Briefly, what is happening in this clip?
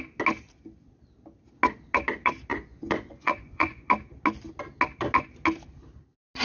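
A run of sharp, ringing taps with a short pause.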